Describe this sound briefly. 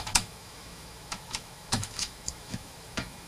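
Irregular small clicks and taps of a screwdriver and fingers on the metal frame of an opened Dell Inspiron M5010 laptop as the screws under the keyboard are taken out.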